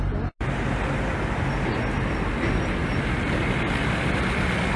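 Street traffic: cars and a van driving along a town road, a steady road noise after a brief cut-out under half a second in.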